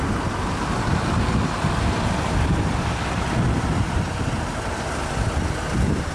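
Steady low rumble of a small truck's engine as it slowly reverses a small trailer, mixed with wind buffeting the microphone.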